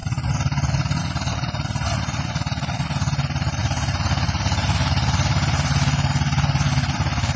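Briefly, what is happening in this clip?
Small engine of a rice threshing machine running steadily.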